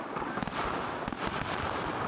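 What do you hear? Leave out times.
Aerial firework shells bursting in quick, irregular succession: many sharp bangs and crackles over a continuous noisy wash.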